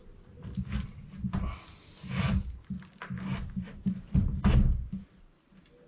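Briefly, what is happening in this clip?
Dull thumps, knocks and clicks as a drawer-type microwave is pushed and shifted into its cabinet opening, the unit and its metal trim bumping against the cabinet.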